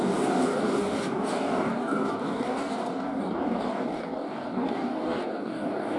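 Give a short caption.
Twin jet engines of a US Navy F/A-18 fighter roaring in a steady rush as the jet flies past and away.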